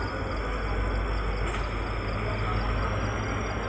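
Diesel-electric locomotive engine running with a steady low rumble.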